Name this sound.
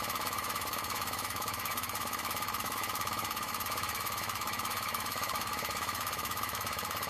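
flame licker engine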